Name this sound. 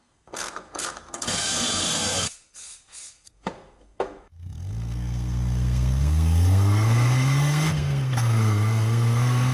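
car engine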